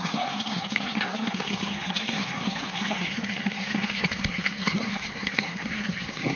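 Steady rush of water flowing into a catfish pond, with many small splashes and slaps as a crowd of catfish churn at the surface.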